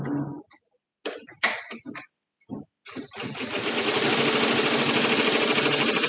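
Multi-needle embroidery machine: a few short clicks and knocks, then from about three seconds in it runs steadily, a fast, even clatter of stitching.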